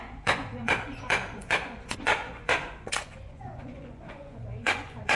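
Wooden mallet striking a steel chisel to carve a wooden mask: sharp, separate taps about two a second, a pause of over a second in the middle, then three more taps near the end.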